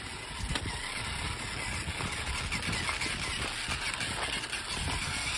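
Small RC rock crawler's electric motor and gearbox whining steadily as it drives, the whine rising slightly in pitch, with small clicks and scrapes of the tyres on rock.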